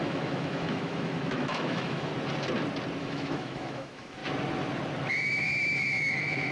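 A steady mechanical drone with a couple of sharp clattering sounds in the first three seconds, then a high, steady whistle that starts about five seconds in and holds.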